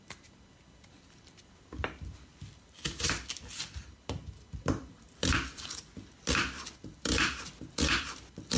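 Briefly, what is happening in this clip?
A chef's knife chopping a white onion on a wooden chopping board.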